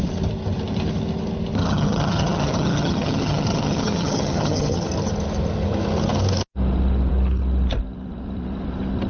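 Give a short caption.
Case TV450 compact track loader's diesel engine working steadily as the machine pushes dirt.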